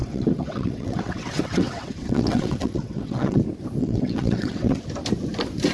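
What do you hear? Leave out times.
Wind buffeting the microphone and water moving against the hull of a small open boat at sea, with occasional sharp knocks.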